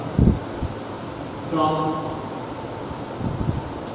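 Chalk writing on a blackboard: soft taps and scrapes, with a louder knock about half a second in, over a steady fan-like hum. A brief spoken sound comes about two seconds in.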